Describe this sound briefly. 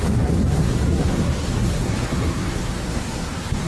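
City street ambience in a heavy snowstorm: a steady rushing noise with low rumbling surges that swell and fade.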